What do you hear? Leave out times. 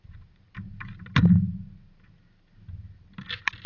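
Low, uneven rumble of water knocking under a stand-up paddleboard.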